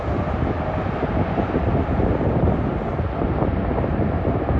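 Low, steady jet airliner rumble mixed with wind buffeting the microphone.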